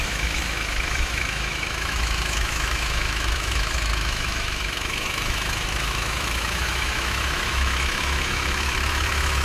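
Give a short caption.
Go-kart motor running at speed, heard from a camera mounted on the kart, its pitch slowly rising and falling as the kart accelerates and slows. A heavy low rumble sits under it throughout.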